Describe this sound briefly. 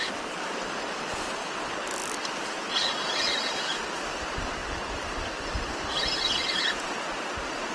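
Fast river current rushing over stones, a steady wash of water noise, with wind buffeting the microphone.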